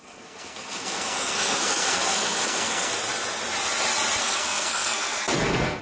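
Anar bomb firework, a ground fountain that ends in a blast: a hissing, crackling spray of sparks builds up and runs steadily for about five seconds, then a single loud bang goes off near the end.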